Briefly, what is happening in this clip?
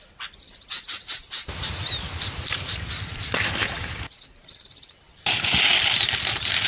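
Dry leaves rustling and crackling, with a few sharp snaps, in short pieces broken by cuts.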